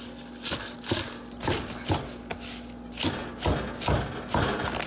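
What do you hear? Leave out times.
Kitchen knife chopping fresh spinach on a wooden cutting board.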